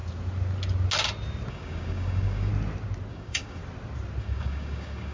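Buell Firebolt XB12R's 1203 cc V-twin idling with a low, steady rumble, broken by a loud click about half a second in and a sharper tick about three seconds in.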